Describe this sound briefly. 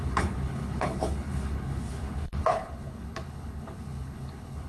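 Bamboo spatula stirring and scraping minced chicken around a non-stick wok, with irregular knocks of the spatula against the pan.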